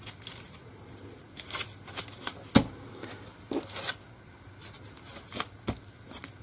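Scattered rustles and light taps of paper and cardstock being handled on a cutting mat as a paper flower is set on a card and lifted off again, with one sharp click about two and a half seconds in.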